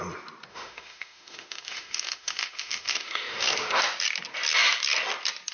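Screwdriver scraping and clicking on the brass terminal screws of an old two-prong outlet as they are loosened to free the wires, with the stiff wires rustling. A run of small irregular clicks and scrapes, busiest about three and a half to four and a half seconds in.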